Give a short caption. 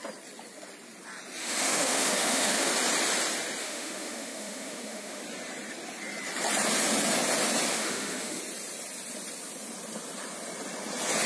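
Small waves breaking and washing up a sandy beach.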